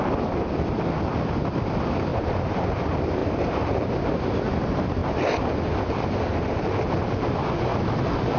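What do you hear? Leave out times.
Skeleton sled running at speed down an ice track: the steel runners scraping and rattling over the ice, mixed with wind rushing over a helmet-mounted camera's microphone.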